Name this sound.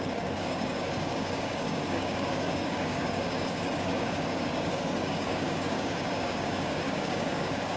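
turboprop engine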